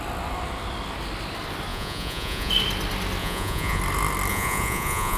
bangalor, karnataka, 24th main street
another recording at the same postion - this time on a monday morning ;-)
international city scapes - social ambiences and topographic field recordings